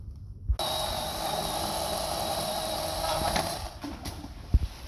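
Chainsaw running at high revs, cutting deadfall. It comes in suddenly about a second in, holds steady, and drops away about four seconds in, followed by a couple of sharp knocks.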